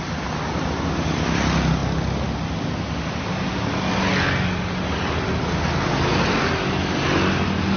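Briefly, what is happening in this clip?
Road traffic passing close by: a stream of motor scooters, cars and trucks, each going by in its own swell of engine and tyre noise.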